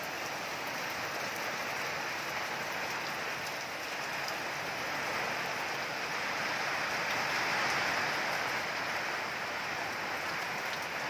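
Rain falling steadily, an even hiss of drops on leaves and surfaces that swells a little about two-thirds of the way through.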